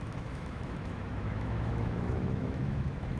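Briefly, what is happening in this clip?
City street traffic heard from a moving bike: a steady rumble of road and wind noise.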